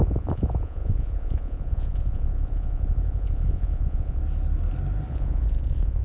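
Low rumble of handling noise on a moving phone microphone, with a few knocks about half a second in.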